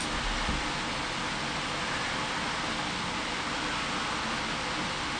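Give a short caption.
Steady background hiss of room noise.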